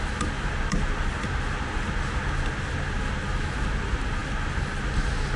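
Two sharp plastic clicks about half a second in, as the parts of a small aspirator piston compressor are pressed together by hand, over a steady low background rumble.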